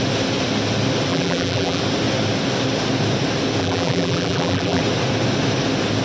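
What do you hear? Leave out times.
Rounded river gravel pouring out of a barge's hold down a narrow chute, a steady rushing rattle of stones with a low hum under it.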